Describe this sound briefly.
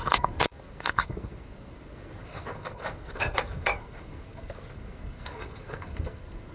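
A few light clicks and knocks.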